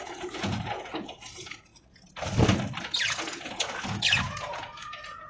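Budgerigars feeding: a rapid, irregular clicking of beaks pecking and cracking seed, mixed with short high chirps from the flock. The sound cuts out for about half a second about one and a half seconds in.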